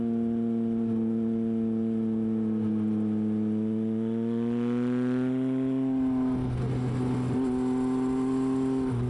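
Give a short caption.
Yamaha MT-09's inline three-cylinder engine running through a Revoc SP full exhaust system under way. The revs rise and fall continuously, with sudden steps in pitch several times as it changes gear.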